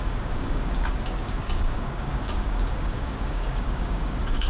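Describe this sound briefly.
Computer keyboard keystrokes and mouse button clicks, short and irregularly spaced, a few at a time, over a faint low hum.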